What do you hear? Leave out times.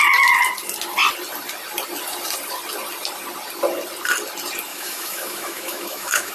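Batter-coated baby corn deep-frying in hot oil.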